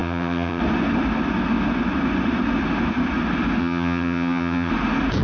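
Steady cockpit noise inside an F-16 fighter in flight: engine and rushing air, heaviest in a low hum. The sound changes abruptly near the end.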